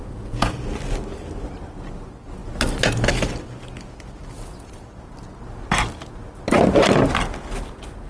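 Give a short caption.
Small metal hand trowel scraping and scooping potting soil in a galvanized metal bucket and tipping it into a pot: scattered scrapes, clicks and soil rustles.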